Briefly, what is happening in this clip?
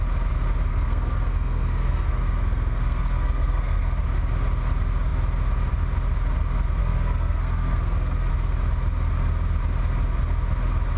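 Single-engine light aircraft's piston engine and propeller, heard as a steady drone inside the cabin with airflow noise.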